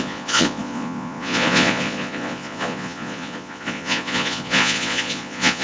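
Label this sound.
knife chopping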